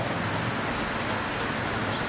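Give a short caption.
Chorus of insects trilling steadily at several high pitches.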